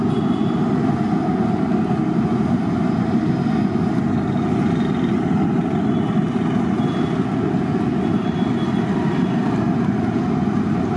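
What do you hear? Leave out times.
Batter fritters deep-frying in a large kadai of hot oil: a steady sizzle with an even, low rushing noise underneath.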